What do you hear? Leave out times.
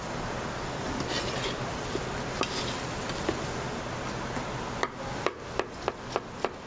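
Knife chopping on a wooden cutting board, slicing boiled offal and liver.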